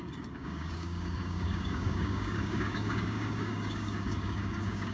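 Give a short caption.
Heavy diesel engine of earthmoving machinery working under changing load.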